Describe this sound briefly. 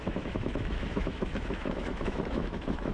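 Riding noise from a moving bicycle: wind rushing over the camera's microphone, mixed with a dense crackle and rattle from the bike and its tyres on the path.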